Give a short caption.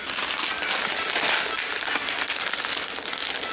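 Plastic shrink wrap on a boxed Blu-ray set crinkling and crackling as it is handled, a steady run of small crackles.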